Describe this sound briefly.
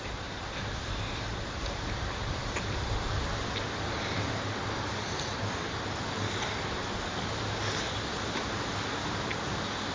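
Steady outdoor background noise, like distant traffic.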